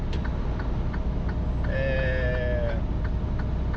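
Steady engine and road rumble heard from inside a truck cab, with a light ticking about four times a second. About two seconds in, a pitched tone sounds for roughly a second, dipping slightly.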